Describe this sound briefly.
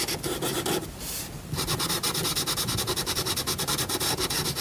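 Felt-tip marker scribbling on paper in quick, short back-and-forth strokes as it fills in small circles, faint and scratchy.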